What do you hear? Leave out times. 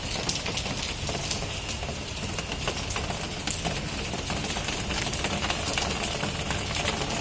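Heavy monsoon rain pouring steadily, a dense patter of countless fine drop ticks.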